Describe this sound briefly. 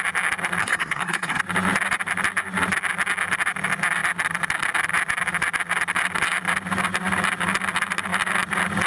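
Small multirotor drone's electric motors and propellers buzzing steadily, heard from on board. The hum drifts lower and higher in pitch as the motors change speed.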